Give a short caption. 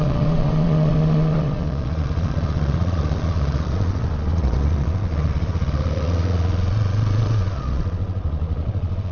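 Motorcycle engine running under way, heard from the rider's seat over a steady rush of wind and road noise. Mostly it holds a steady speed.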